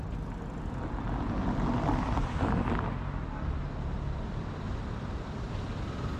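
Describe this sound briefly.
Street traffic: motor vehicles passing close by over a steady low rumble.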